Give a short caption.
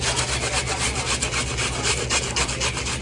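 Red onion being grated on a handheld metal grater.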